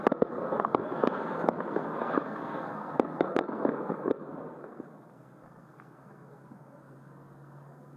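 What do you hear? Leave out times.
Fireworks display: a dense, continuous barrage of bangs and crackling.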